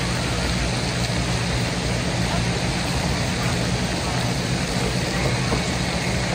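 Steady lakeside night ambience: a constant low hum under an even background hiss, with no distinct events.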